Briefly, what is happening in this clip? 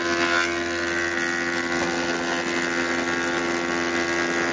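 STRENGTH thickness planer running with a steady hum while a board feeds through and is planed.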